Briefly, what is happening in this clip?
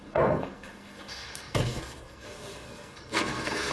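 Things being set down on a wooden shelf.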